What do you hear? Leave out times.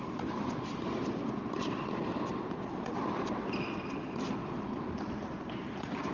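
Tennis rallies on a hard court.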